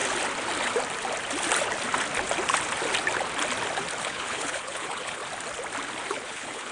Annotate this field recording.
Close-up recording of Vilnelė river shore. Recorded with ZOOM H5.